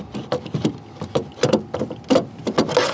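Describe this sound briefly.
Aluminium mounting plate being handled and fitted onto an aluminium track rail: a run of irregular metal clicks and knocks.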